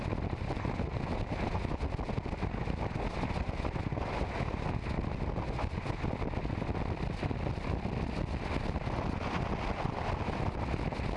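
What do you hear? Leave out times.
Motorcycle cruising at highway speed: a steady rush of wind and road noise, with the engine running underneath, unchanging throughout.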